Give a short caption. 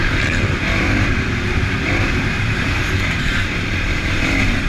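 Honda CRF450 single-cylinder four-stroke motocross bike ridden hard on a dirt track, its engine revving up and down with the throttle and gear changes.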